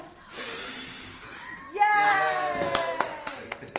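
People blowing out small birthday-style candles: a breathy rush of air lasting just over a second, then a drawn-out voiced cheer whose pitch slides down, with a few claps near the end.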